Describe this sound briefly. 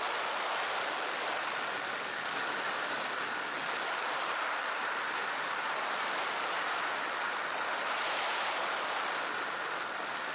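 Weight-shift microlight trike in flight: steady engine drone with wind rushing over the open cockpit, the noise swelling and easing several times.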